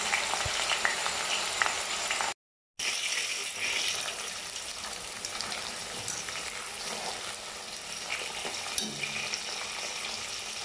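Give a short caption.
Brinjal (eggplant) slices deep-frying in hot coconut oil in a metal wok: a steady sizzle crackling with many small pops.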